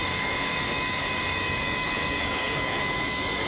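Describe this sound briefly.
Steady electrical hiss and hum with several thin, high, steady whines and no distinct event.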